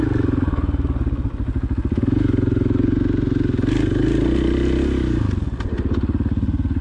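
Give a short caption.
Single-cylinder four-stroke dirt bike engine running on a trail, its revs rising and falling with the throttle.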